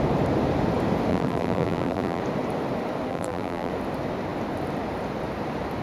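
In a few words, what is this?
surf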